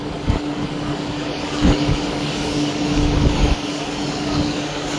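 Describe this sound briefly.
Hong Kong MTR Kwun Tong Line Q-Train metro train running, heard from inside the car.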